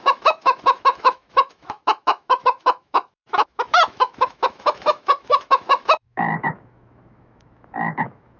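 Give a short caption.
Frog croaking, with no voices.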